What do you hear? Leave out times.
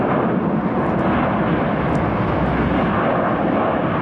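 Jet engine noise from an Airbus A319-132's IAE V2500 turbofans as the airliner rolls out after touchdown.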